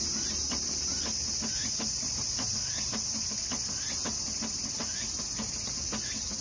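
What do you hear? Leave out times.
A steady, high-pitched chorus of insects, with faint regular ticking underneath.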